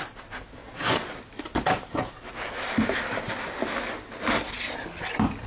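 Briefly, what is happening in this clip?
Handling of packaging as a boxed power inverter is lifted out of its foam end blocks and cardboard box: foam and cardboard rubbing and rustling, broken by several sharp knocks of the unit and box.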